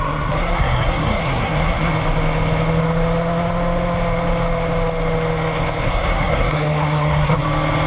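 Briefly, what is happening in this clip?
Motorcycle engine running at road speed under wind rush on a bike-mounted camera.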